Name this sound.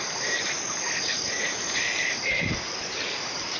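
frog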